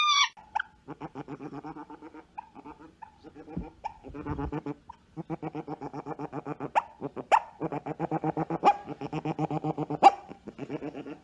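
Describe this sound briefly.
Monkeys giving a quick run of short, high-pitched squealing calls.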